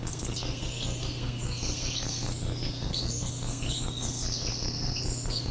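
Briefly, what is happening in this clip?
Several small birds chirping and trilling in many short high calls, over a faint steady low hum.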